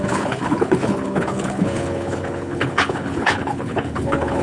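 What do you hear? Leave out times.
Low, steady cooing calls repeating through the whole stretch, over scattered knocks, clatters and rustles from goats crowding and feeding at a bamboo feed rail.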